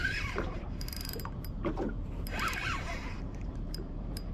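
Spinning reel being cranked under load to gain line on a heavy fish, its gears running with a string of irregular clicks and a few short whining glides.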